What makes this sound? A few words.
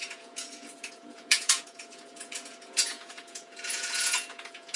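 engine parts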